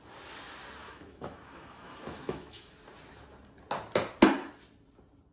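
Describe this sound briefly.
Cardboard packaging being handled: a long printed sleeve is slid up off a cardboard inner box.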